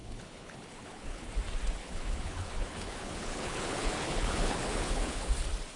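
Ocean surf: a steady rush of waves breaking on a beach, growing louder about half a second in.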